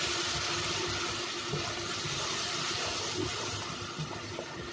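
Tomato purée and onion masala sizzling in hot oil in a kadhai while stirred with a wooden spatula, the sizzle slowly dying down; a few faint spatula knocks. It is frying down towards the point where the oil separates.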